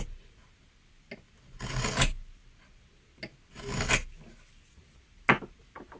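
Steel blade of a shop-made marking knife drawn along a steel rule, scoring a line into wood: three short scratchy strokes about two seconds apart. Then a sharp tap and a quick run of fading ticks as the knife is set down and rocks to rest on the board.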